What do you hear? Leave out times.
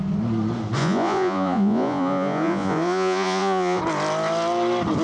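Porsche 911 rally cars' flat-six engines at race load, revving hard and dropping back through gear changes and lifts as cars pass one after another, with quieter stretches between passes.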